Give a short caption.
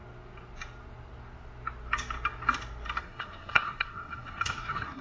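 Light, irregular clicking and rustling of hands working wires and solder lugs inside an open die-cast wah-pedal enclosure, in two spells with a lull between, over a steady low hum.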